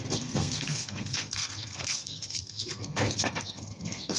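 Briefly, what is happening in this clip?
Plastic candy wrappers crinkling, with irregular small clicks as wrapped hard candies and lollipops are pushed around and set down on a tabletop.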